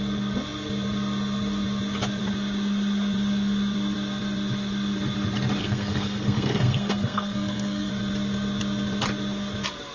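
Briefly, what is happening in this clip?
Industrial sewing machine's electric motor humming steadily.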